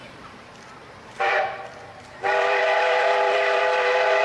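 Whistle of the C56-44 steam locomotive: a short blast about one and a half seconds in, then a long steady blast from about two and a half seconds in, several tones sounding together.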